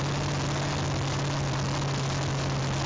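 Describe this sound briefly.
Alcohol-burning dragster engine running very loud and steady at idle, close to the onboard microphone.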